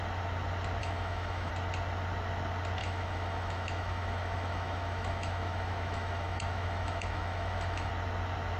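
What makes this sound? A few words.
computer mouse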